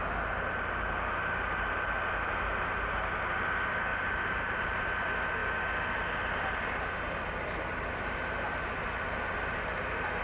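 Fire trucks' engines running, a steady low rumble, with a faint steady high tone over it that fades near the end.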